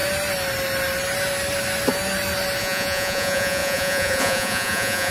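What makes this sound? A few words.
cordless drill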